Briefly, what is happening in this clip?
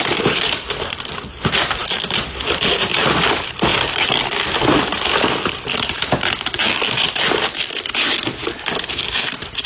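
Packing tape pulled off the roll in repeated long rips and torn off, as a cardboard box is wrapped shut, with crinkling and handling of the box between pulls.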